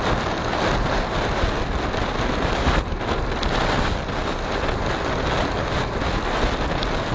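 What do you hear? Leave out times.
Steady wind rush on the microphone of a camera on a moving motorcycle, with road and engine noise beneath it.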